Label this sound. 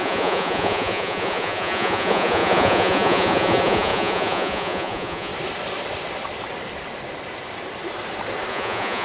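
surf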